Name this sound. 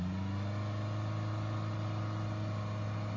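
car engine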